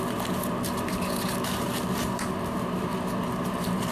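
Scattered small clicks and taps of a plastic contact lens case being handled, one sharper click about two and a half seconds in, over a steady low hum.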